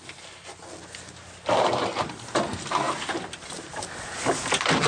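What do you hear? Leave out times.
Irregular clunks, knocks and scraping from handling heavy batteries and tools while the batteries are set back into an old bulldozer's battery box.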